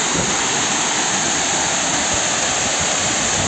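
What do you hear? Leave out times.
Water overflowing a reservoir dam's spillways and pouring down the dam face into the pool below, a steady rushing sound.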